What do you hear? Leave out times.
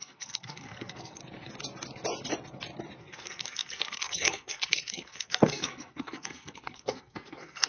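Crinkling and tearing of small plastic snack wrappers being ripped open by hand, in a run of irregular crackles, mixed with noodles being slurped.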